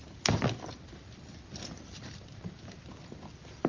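Handling of a leather handbag with metal chain straps: a double knock about half a second in and a sharp click near the end, with faint rustling and small clicks between.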